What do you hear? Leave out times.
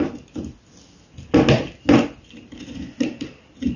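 Irregular small clicks and knocks of hands fitting a yellow plastic gear motor and small bolts onto a clear acrylic robot chassis.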